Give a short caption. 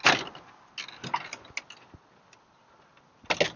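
Canoe hull being set down on a car roof rack and shifted along its crossbars: clusters of light knocks, clicks and scrapes.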